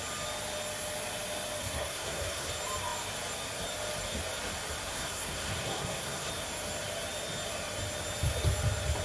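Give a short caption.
A steady whirring background noise, with dull thuds from footsteps and dogs' paws on a hardwood floor.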